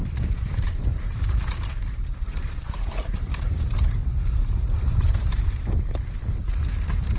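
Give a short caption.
Mountain bike riding fast down a wet dirt singletrack: wind buffets the microphone with a heavy low rumble, over a constant hiss of tyres on dirt and frequent clicks and rattles from the bike over the rough ground.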